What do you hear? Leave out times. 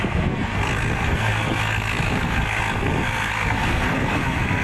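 Old Standard tractor's diesel engine running under load as it pulls a loaded trolley through sand, heavy enough that the front wheels lift.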